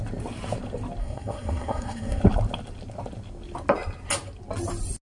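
Wire whisk stirring thickened, bubbling tomato ketchup in a stainless steel pot, its wires clicking and scraping irregularly against the metal. The sound cuts off suddenly near the end.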